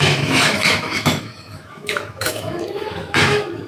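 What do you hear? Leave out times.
Close-up eating of instant noodles: a string of short noisy bursts as noodles are slurped and chewed, with a fork and spoon scraping and clinking against a ceramic bowl.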